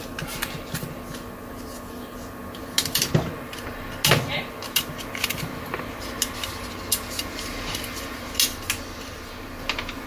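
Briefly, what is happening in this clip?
Plastic snap clips of an LG Leon's midframe clicking loose as a plastic opening tool pries around the edge, in scattered irregular clicks with a few sharper snaps among them.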